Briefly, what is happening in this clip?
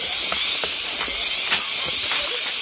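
Steady high-pitched hiss of insects droning in the forest, with scattered light clicks and faint distant voices.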